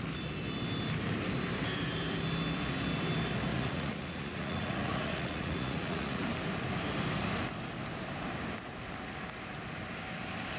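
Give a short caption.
Road traffic driving through floodwater: vehicle engines running and tyres churning and splashing through the water in a steady wash of noise, with short horn toots.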